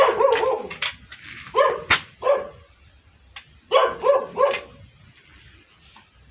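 A dog barking in three quick volleys of several barks each, about two seconds apart.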